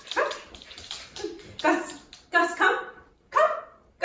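A Pomeranian-husky mix (Pomsky) barking and yipping in a series of short calls, about five or six, with gaps between them.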